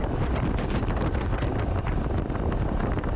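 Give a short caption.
Royal Enfield motorcycle on the road, heard from a chest-mounted camera.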